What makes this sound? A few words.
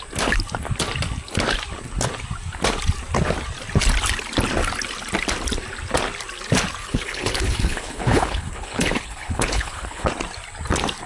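footsteps in water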